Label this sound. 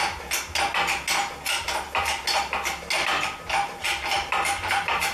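hand tool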